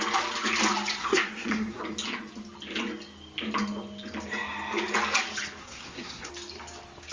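Plastic bucket on a rope dropped into a well, splashing and sloshing as it fills with water, with irregular splashes throughout as it is jerked and then hauled up the shaft.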